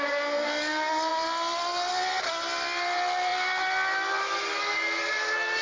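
Formula 1 car engine accelerating hard, its pitch climbing steadily through the gears with an upshift about two and a half seconds in and another near the end.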